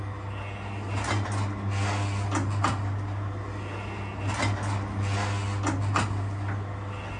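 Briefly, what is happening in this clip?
Farey 400-clay automatic ball trap running, its electric motor giving a steady low hum under repeated clicking and clattering from the mechanism.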